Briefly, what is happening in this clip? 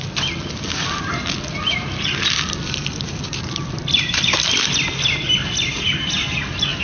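Hands crushing and crumbling clumps of dry, gritty sand, with sharp crunches and a hiss of falling grains.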